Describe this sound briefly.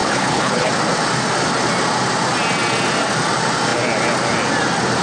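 Steady busy city-street ambience: a continuous wash of traffic with crowd chatter in the background.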